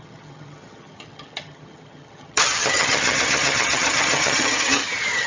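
Hyundai HAT16 air circuit breaker's spring-charging motor starting with a sharp clack about two and a half seconds in and running with a whine for a couple of seconds, recharging the closing spring. The power then cuts off and the whine falls away as the motor spins down.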